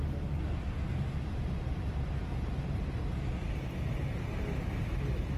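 Steady low road and engine rumble heard from inside a moving car's cabin, with tyres hissing on the rain-soaked road.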